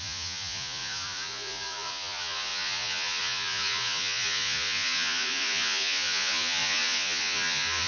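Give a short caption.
Model of the JR East Hokutosei sleeper train running past on layout track.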